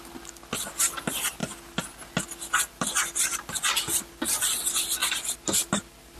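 Chalk writing on a blackboard: faint, irregular taps and scratches of chalk strokes, with a soft low thump about two-thirds of the way through.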